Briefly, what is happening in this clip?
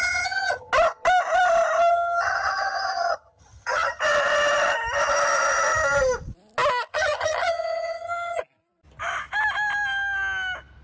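Different roosters crowing one after another, about ten crows in a row.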